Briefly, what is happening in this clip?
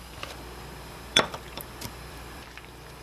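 A saucepan of water heating on a lit gas stove burner, with a steady low hum, and a few sharp clicks and knocks of kitchen handling spread through.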